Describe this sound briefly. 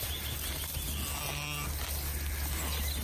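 Sheep bleating in a flock.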